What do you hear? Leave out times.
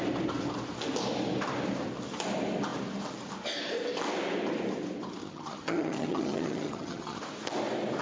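Irregular dull thuds of bare feet stamping and landing on training mats, some sharper than others, over the steady hum of a busy hall.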